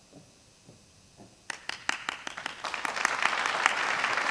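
Audience applause: a few scattered claps about one and a half seconds in, quickly filling out into steady clapping from many hands.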